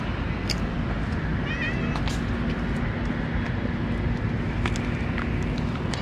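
Cat meowing: a short wavering meow about a second in and another near the end, over steady outdoor background noise with a few sharp clicks.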